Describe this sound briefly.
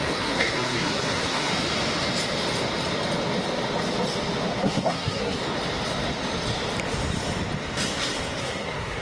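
Freight wagons of a departing train rolling past on the track, their wheels clicking over the rails.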